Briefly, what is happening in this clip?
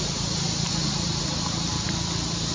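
A motor vehicle's engine hum, low and steady, fading slowly as it moves away, over a steady background hiss.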